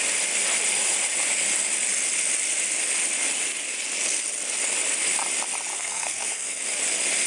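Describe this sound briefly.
Several Hexbug Bobble Bots buzzing and rattling as their little vibration motors shake them across a hard floor: a steady, hissy buzz.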